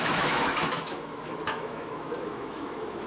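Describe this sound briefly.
Empty aluminium drink cans clattering and clinking against each other in a jostled cardboard box, in irregular bursts of sharp metallic knocks.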